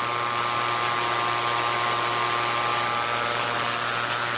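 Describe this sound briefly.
Autogyro engine and pusher propeller running at steady power in low flight, under heavy wind rush on the outside-mounted camera.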